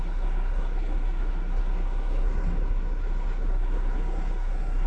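Yanmar YT359 tractor's 59-horsepower diesel engine running steadily, heard from inside the cab, as the front loader arms are lowered.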